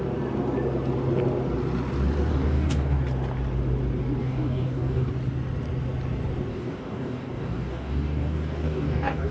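Mercedes-Benz R300's V6 engine idling steadily, a low even hum that swells and fades slightly, with a few brief clicks.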